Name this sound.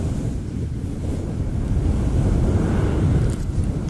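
microphone windscreen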